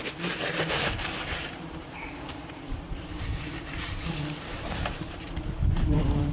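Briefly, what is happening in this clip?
German yellow jackets buzzing in a steady hum close to the microphone around their exposed nest, with a few brief louder noises scattered through.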